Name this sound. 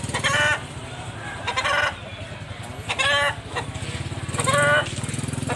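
chicken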